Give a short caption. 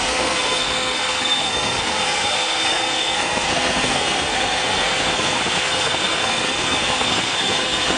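Homemade CNC router's spindle running with a steady high whine as its bit mills a 25 mm beech board.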